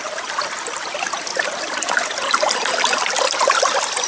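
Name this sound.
water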